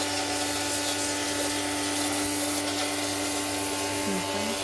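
Pressure washer running: the water jet hisses steadily against the chassis inside a car's wheel arch, over the even hum of the washer's pump motor, flushing mud out of the frame.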